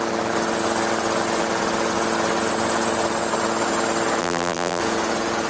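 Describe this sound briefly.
Steady engine and rotor noise of a low-flying aircraft, heard from on board.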